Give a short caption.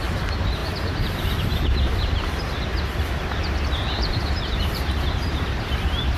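Many birds chirping, with short high calls scattered all through, over a steady low rumble.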